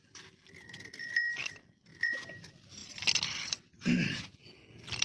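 Footsteps squelching through soft, wet riverbank mud, about five steps, some with a brief squeak.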